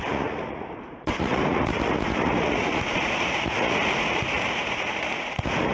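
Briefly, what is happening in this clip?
Fireworks display.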